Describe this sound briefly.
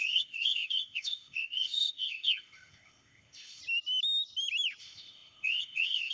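Oriental magpie-robin singing in full voice.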